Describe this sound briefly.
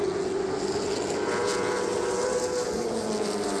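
Field of Late Model stock cars racing around a short oval, their V8 engines running flat out in a continuous drone whose pitch rises and falls in slow waves as the cars go down the straights and through the turns.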